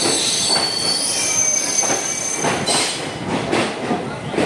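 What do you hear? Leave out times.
Railway train running, its wheels squealing against the rails in high tones that come and go, over a constant clatter of irregular clanks.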